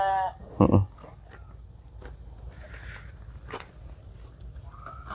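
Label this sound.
animal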